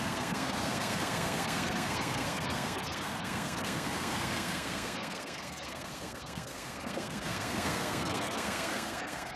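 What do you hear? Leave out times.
Sea surf.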